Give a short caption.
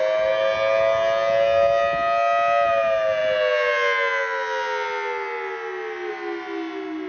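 Federal Signal Thunderbolt 1000T tornado siren sounding a test wail, two close pitches together.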